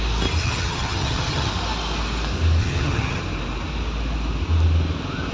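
Street din with a deep bass thud repeating about every two seconds, from a truck-mounted loudspeaker stack, over a steady low hum.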